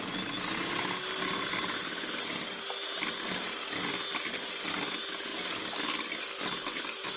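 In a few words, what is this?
hand mixer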